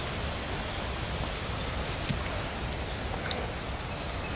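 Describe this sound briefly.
Steady outdoor background hiss.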